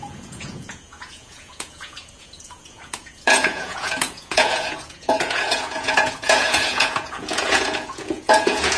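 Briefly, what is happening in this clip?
Steel spoon stirring thick crab masala in a large aluminium pot, scraping and clinking against the pot's sides and bottom.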